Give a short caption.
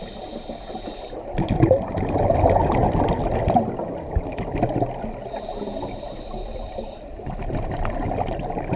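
Scuba diver breathing through a regulator underwater.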